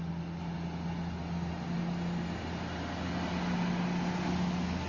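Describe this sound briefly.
Hitachi-built Trenitalia Intercity multiple unit pulling into a station platform: a steady low hum from its running gear that grows louder as it draws alongside.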